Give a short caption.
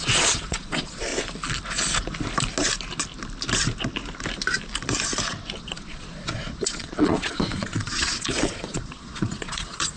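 People eating chicken curry and rice: close, irregular chewing and crunching throughout.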